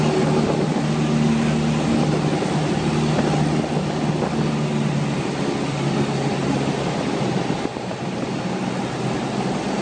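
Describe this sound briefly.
Light single-engine airplane's piston engine and propeller droning steadily in the cockpit on approach to landing.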